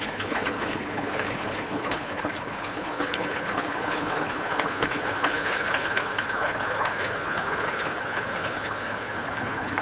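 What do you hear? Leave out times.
OO gauge model trains running on the layout: small electric motors give a steady whine while the wheels click irregularly over rail joints and points.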